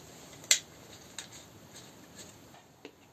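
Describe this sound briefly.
Scattered clicks and taps of hands handling a 3D-printed plastic tractor dashboard panel and its switches and wiring.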